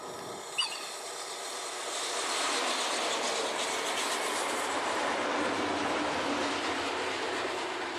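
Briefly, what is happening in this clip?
Freight train hauled by electric locomotives passing at speed.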